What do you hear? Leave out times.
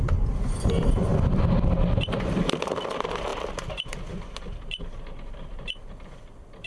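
Dashcam audio of a moving car.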